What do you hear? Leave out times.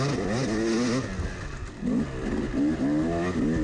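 Yamaha 250 two-stroke dirt bike engine ridden hard, its revs climbing through the gears and dropping back again and again, with wind rushing over the microphone.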